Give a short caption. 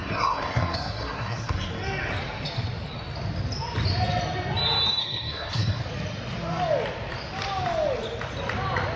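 Basketball dribbled and bouncing on a hardwood gym floor, with the indistinct voices of players and spectators echoing in a large gym.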